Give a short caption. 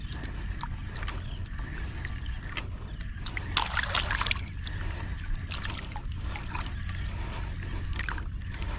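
Wind rumbling on the microphone, with small waves sloshing and splashing now and then.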